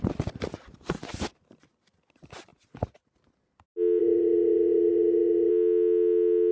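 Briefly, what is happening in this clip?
Knocks and a loud rustle of handling.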